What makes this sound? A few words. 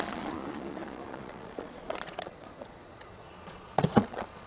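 aircraft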